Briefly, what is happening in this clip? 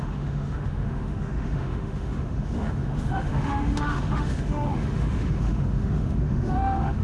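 Steady low rumble of a car's engine and tyres heard from inside the cabin while creeping along in slow traffic.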